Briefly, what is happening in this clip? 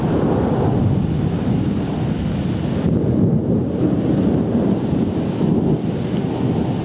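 Thunder rolling in a long, low rumble over steady rain.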